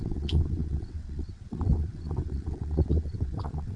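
Outdoor ambience: a low, uneven rumble with irregular soft knocks and faint high chirps repeating several times a second.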